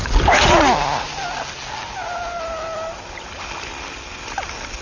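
Spod cast at full power on a carp rod: a loud whoosh with a strained grunt of effort about half a second in. After it comes a faint steady whine as the braided line runs off the reel.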